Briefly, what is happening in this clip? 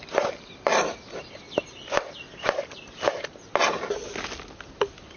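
Food preparation: a run of sharp knocks of a knife on a wooden chopping board.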